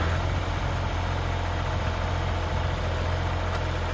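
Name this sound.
tractor engine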